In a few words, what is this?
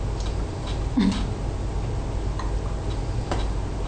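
clicks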